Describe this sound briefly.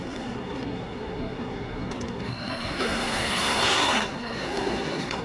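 A drill boring into a frozen block of white bean chicken chili to make a hole for a thermometer probe.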